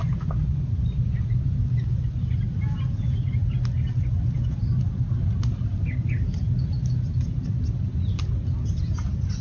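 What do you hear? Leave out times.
Outdoor ambience: short scattered bird chirps over a steady low rumble.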